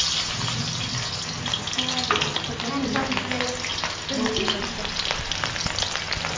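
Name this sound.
frying oil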